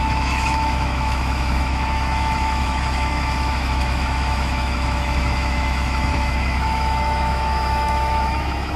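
Heavy truck engine running steadily at idle, a low rumble under a constant steady tone.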